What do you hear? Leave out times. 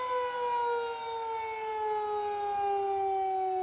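Federal Signal 2001 DC rotating outdoor warning siren sounding a steady tone, swelling and fading as the horn turns.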